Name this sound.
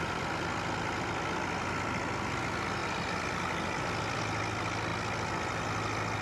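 tractor thresher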